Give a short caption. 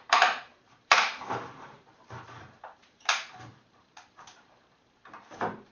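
A bamboo culm being split lengthwise with a knife driven by a plastic-headed mallet.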